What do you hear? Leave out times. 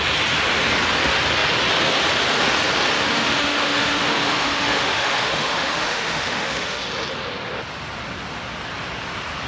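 O-gauge model trains running on the layout.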